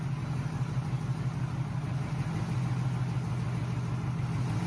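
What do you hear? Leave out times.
Detroit Diesel 16V149 V16 two-stroke diesel engine of a 1600 kW Kohler generator set running steadily, with a fast, even firing pulse.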